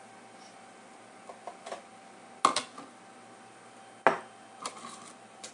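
Clicks and clacks of a Pampered Chef Batter Mixer & Dispenser's plastic trigger being squeezed to portion out batter. There are two sharp clicks about a second and a half apart, with lighter clacks before and after.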